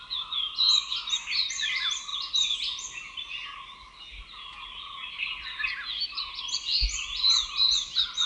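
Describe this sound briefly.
Dense chorus of high, repeated chirping calls from forest animals, coming in waves.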